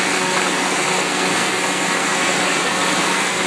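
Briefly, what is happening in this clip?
Onan 70 kW stationary generator set with its LP-fuelled International Harvester V549 V8 engine, running steadily with an even, unbroken hum.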